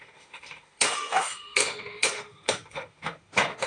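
Flat spatula scraping and stirring a thick tomato-onion masala against the side of a metal kadhai. The strokes come quickly and rhythmically, about two to three a second, starting about a second in.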